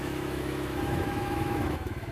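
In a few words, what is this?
ATV engine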